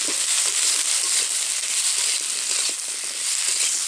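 Chunks of raw vegetables sizzling in hot oil and mustard paste in a metal kadai, with a spatula scraping and knocking against the pan as they are stirred at irregular intervals.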